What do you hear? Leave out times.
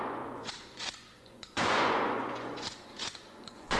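Shotgun blasts fired at upright pianos in a recording studio.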